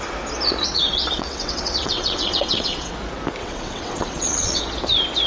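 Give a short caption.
Songbirds singing faintly.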